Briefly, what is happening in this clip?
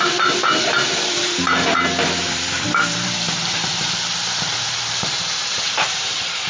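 Spice paste of onion, garlic, chilli and turmeric sizzling steadily in hot oil in a wok.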